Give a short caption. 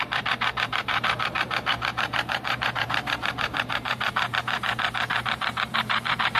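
Spirit box app on a smartphone sweeping through static, heard through the phone's speaker as hissy noise chopped into rapid, even pulses over a steady low hum.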